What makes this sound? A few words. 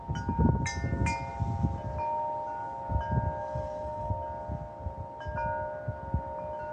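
wind chimes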